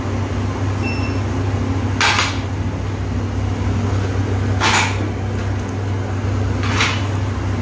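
Dental air syringe hissing in three short bursts, a couple of seconds apart, over a steady low hum of clinic equipment, with two faint short beeps.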